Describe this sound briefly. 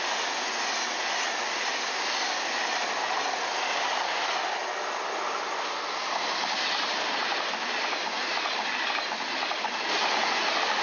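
A Z2N double-deck RER D electric train passes at speed without stopping.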